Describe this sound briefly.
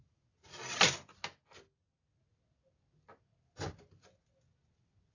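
Hands handling flexible model railway track on a wooden baseboard.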